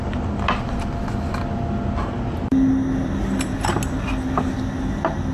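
A handful of sharp clicks and taps from metal chopsticks and tableware being handled, the loudest about a second in and the rest spread through the second half.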